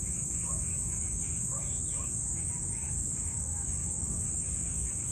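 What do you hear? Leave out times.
Insects shrilling steadily in one high, unbroken tone, with birds chirping and trilling over it and a steady low rumble underneath.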